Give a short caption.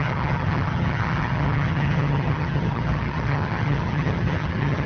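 Wind buffeting the microphone at downhill longboarding speed, over the rolling of longboard wheels on asphalt. It is a loud, steady rush, heaviest in the low end, with a faint steady whine.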